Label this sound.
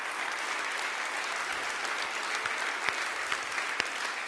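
applause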